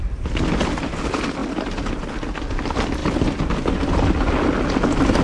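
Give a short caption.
Mountain bike being ridden down a dirt trail: a continuous rumble of tyres and the bike rattling, with frequent knocks over bumps, and a couple of brief lulls.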